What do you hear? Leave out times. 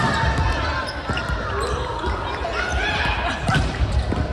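Indoor volleyball play echoing in a large gymnasium: players' voices and calls overlap throughout, with the sharp knocks of the ball being struck. A few brief high squeaks are heard now and then.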